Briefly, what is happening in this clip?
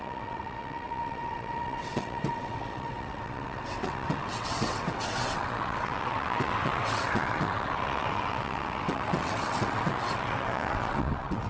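Double-headed CRH3C high-speed train, two coupled Siemens Velaro-based sets, rolling slowly out of a station: a steady rumble of wheels with many irregular clicks and clacks from the rails.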